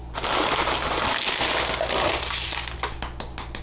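Dry cornflakes crackling and crunching as they are handled into a plastic food container: a dense crunch for about two and a half seconds, then a string of separate small crackles.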